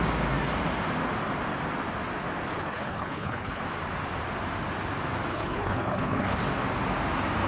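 Steady low rumble and hiss of vehicle noise, with a few faint clicks.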